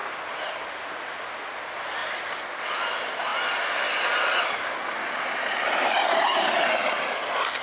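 Ansmann Kryptonite brushless RC truggy driving toward the microphone on a gravel path: the high whine of the brushless motor and the crunch of its tyres grow louder, loudest about six seconds in as it comes close.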